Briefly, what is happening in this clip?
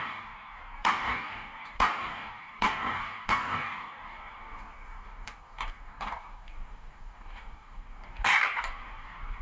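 Rifle shots from a VZ-58 Sporter semi-automatic rifle in 7.62x39mm with a short barrel.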